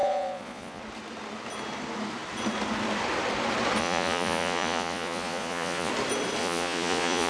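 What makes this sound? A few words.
toy train whistle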